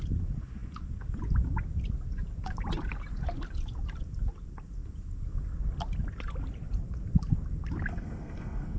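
Water lapping and sloshing against a boat hull, with small irregular splashes and ticks over a steady low rumble.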